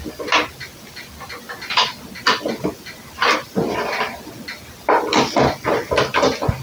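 Sparse light clicks and taps of hands handling plastic wiring fittings and wires on a tabletop, with a denser run of clicks about four and a half seconds in.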